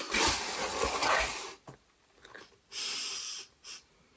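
A cardboard mailer box being opened, its lid and flaps scraping and rustling with a few sharp clicks for about a second and a half. Then short breathy sounds, a breath or sniff, about three seconds in.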